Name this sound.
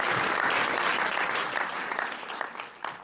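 audience applause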